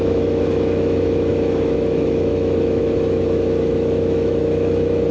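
Motorcycle engine running at a steady cruising speed, a constant drone under the hiss of wind and road noise.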